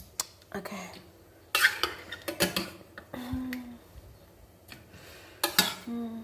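A metal spoon clinking and scraping against a stainless steel pot while scooping through boiled vegetable chunks, with a handful of short, sharp clinks spread through.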